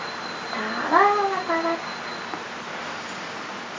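A short meow-like call about a second in, rising then falling in pitch, followed at once by a briefer, lower note.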